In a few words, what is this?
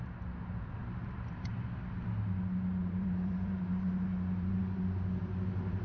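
vehicle engine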